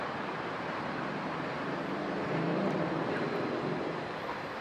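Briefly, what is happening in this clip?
Steady outdoor background noise.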